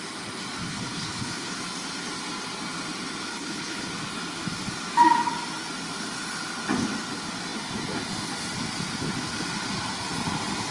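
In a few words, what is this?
steam locomotive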